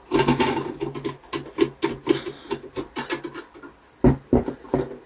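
The casing of a mechanical dial scale being handled and pried at by hand: scattered small clicks and scratches, with two sharper knocks about three-quarters of the way through. The side cover is stuck tight.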